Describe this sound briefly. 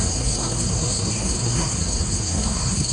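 Insects chirring steadily in a high-pitched, finely pulsing chorus over a constant low rumble.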